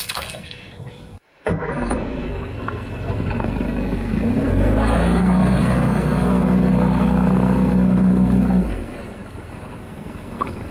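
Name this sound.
boat motor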